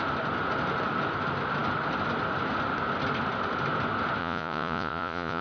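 Steady background noise, an even hiss with a faint steady whine running through it.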